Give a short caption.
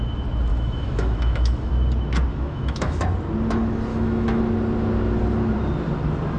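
Ratchet-strap hooks and buckles clinking and rattling against a trailer's side as cargo straps are handled.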